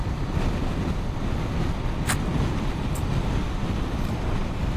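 Steady rushing of wind and motorcycle noise while riding at road speed, with a sharp click about two seconds in.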